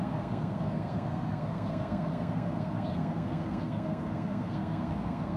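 Low, steady drone of a large container ship's engines as it passes close by, with faint high chirps now and then.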